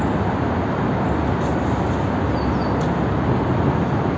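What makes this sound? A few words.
ambient noise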